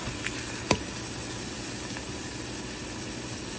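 Battered plantain slices sizzling steadily in shallow frying oil in a skillet, with a sharp click of a utensil about half a second in.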